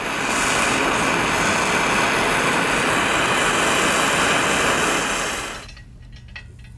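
Handheld gas torch burning with a steady hiss, its flame heating a seized exhaust manifold stud in a cast-iron cylinder head to free it by heat and quench. The flame shuts off about five and a half seconds in.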